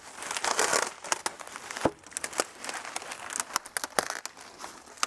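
Bubble wrap and plastic sheeting crinkling and rustling as they are handled, with many irregular sharp crackles and a denser burst of rustling about half a second in.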